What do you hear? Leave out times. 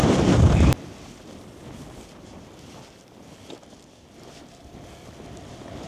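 Wind buffeting the microphone on an exposed mountain ridge.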